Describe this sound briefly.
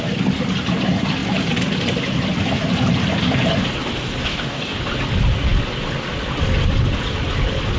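Water trickling and splashing, a steady watery noise.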